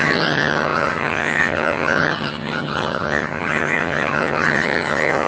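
Traxxas E-Revo electric RC monster truck driving hard on dirt, its motor and gears whining up and down in pitch as it speeds up and slows, with the tyres churning loose dirt.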